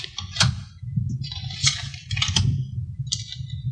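Digimon Card Game trading cards being flicked off the top of a stack one after another by hand, a short sharp papery snap every half second or so, with a low rumble underneath.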